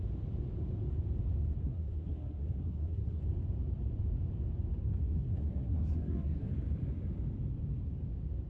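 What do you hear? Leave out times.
The big blower dryer of a Ryko Radius automatic car wash running, heard from inside the van's cabin as a steady rush of air.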